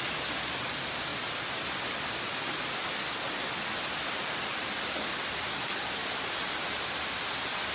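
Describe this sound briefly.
Steady roar of a heavy hail and rain downpour.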